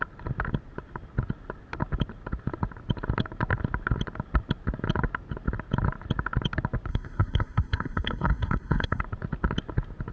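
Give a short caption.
Bicycle-mounted action camera rattling and clicking nonstop in its mount as the bike rides over rough asphalt, over a low rumble.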